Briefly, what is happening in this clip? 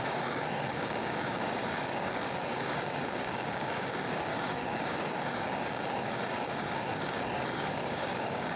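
Handheld gas torch burning with a steady, even hiss, heating a brass mast joint to melt solder into it.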